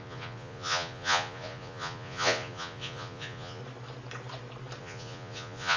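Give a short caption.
Close-up eating sounds: a person chewing pieces of fried whole tilapia picked off the bone, with irregular wet lip smacks and clicks and fingertips being sucked. A steady low hum runs underneath.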